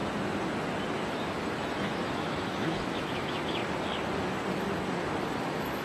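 Steady outdoor background noise, with a small bird chirping a quick run of high notes from about two seconds in to past the middle.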